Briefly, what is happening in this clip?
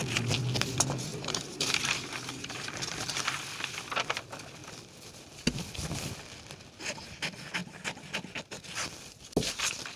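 Large tailoring scissors cutting through a sheet of pattern paper in a run of snips, with the paper rustling and crinkling as it is cut and shifted.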